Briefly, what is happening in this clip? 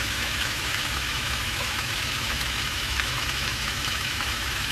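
Chicken pieces sizzling steadily in a pan while being stirred, with a few sharp knocks of the utensil against the pan.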